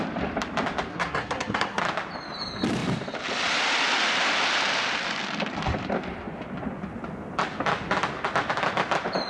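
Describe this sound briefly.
Aerial firework shells bursting: several deep booms.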